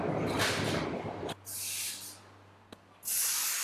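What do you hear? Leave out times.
Aerosol spray can spraying onto glass in several separate hissing bursts.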